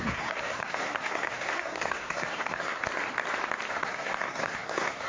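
Theatre audience applauding: dense, steady clapping from many hands during the curtain-call bows.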